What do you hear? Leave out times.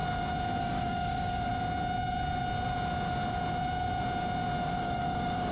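FPV quadcopter's brushless motors and propellers whining steadily at cruising throttle, one high tone with overtones over a steady rushing noise.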